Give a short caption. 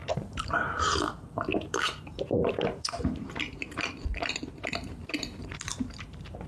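Close-miked chewing of cream cake: a dense run of wet mouth smacks and small clicks.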